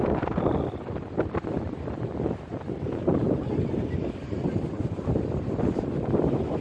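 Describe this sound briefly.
Wind buffeting the phone's microphone in uneven gusts, a dense low noise.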